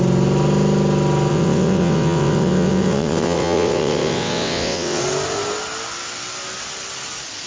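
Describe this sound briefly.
Turbocharged LS V8 in a Honda S2000 running on a dyno.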